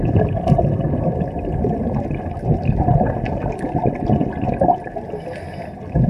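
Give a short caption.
Underwater water noise.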